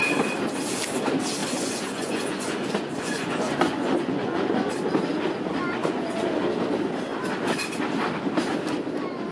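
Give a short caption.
Vintage passenger carriages of a steam-hauled train running over jointed track on a winding line: a steady rolling rumble with repeated clicks from the rail joints.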